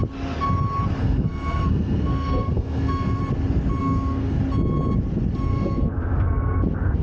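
Vehicle reversing alarm beeping about twice half a second in short, evenly spaced beeps, over a steady engine hum and low rumble.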